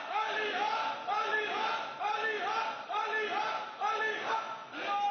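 A crowd of men shouting a rhythmic chant together in a hall, about two shouts a second, the pattern breaking off near the end.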